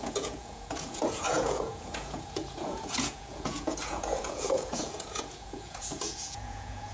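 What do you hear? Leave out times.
A metal ladle stirs raw potato chunks into chopped spinach in a metal cooking pot, scraping and knocking against the pot in irregular strokes.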